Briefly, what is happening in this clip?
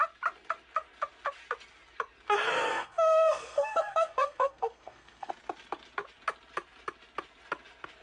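A man's stifled laughter. Two short snorts come first.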